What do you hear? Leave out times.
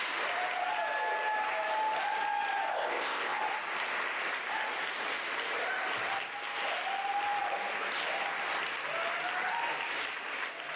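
Audience applauding, breaking out suddenly and going on steadily.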